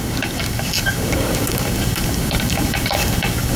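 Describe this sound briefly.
Gloved hands fitting a StatLock catheter securement device onto plastic catheter tubing: scattered small clicks and taps at an irregular pace.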